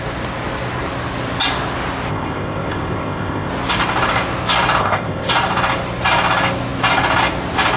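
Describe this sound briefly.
The engine of the Scheuchzer Grizzly 104 L rail-grinding train running steadily.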